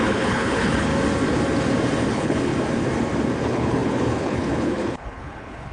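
Passing train: a steady, heavy rumble with faint squealing tones that cuts off abruptly about four and a half seconds in, leaving quieter outdoor noise with a few low thumps.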